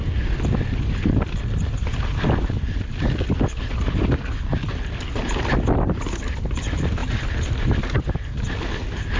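Heavy wind buffeting the microphone of a mountain bike rider's camera during a fast descent, with frequent knocks and rattles as the bike runs over rough trail.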